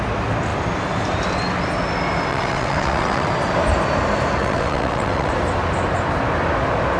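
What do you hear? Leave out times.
Steady rumble of distant road traffic.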